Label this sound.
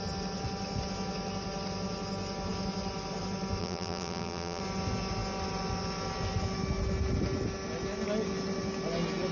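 flour mill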